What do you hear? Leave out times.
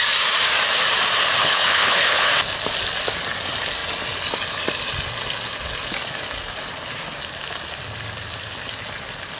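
Aromatics and oil sizzling and frying in a hot wok over a wood fire, a steady hiss with fine crackles.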